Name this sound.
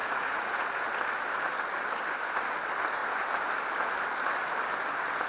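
applause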